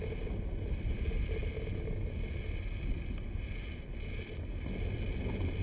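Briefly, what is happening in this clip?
Steady driving noise from inside a vehicle on a dirt road.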